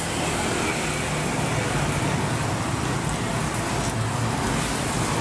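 Skewers of chicken sempol frying in a pot of hot oil, a steady, even sizzle, with motor traffic on the road alongside.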